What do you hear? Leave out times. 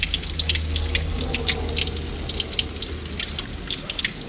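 Thin stream of spring water running from a fountain's wall spout and splashing into a drain grate below, with quick, irregular drips and splashes.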